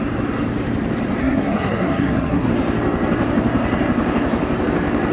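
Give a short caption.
Bell 212 medium helicopter with the single-engine Eagle Single conversion running at close range, its two-bladed main rotor beating steadily over the turbine's hum as it swoops in and settles into a low hover.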